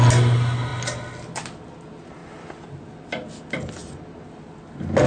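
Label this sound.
electric motor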